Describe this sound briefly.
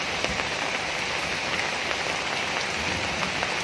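Heavy rain falling steadily, an even hiss with scattered drop ticks.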